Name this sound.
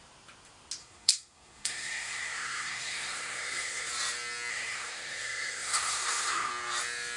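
hair clipper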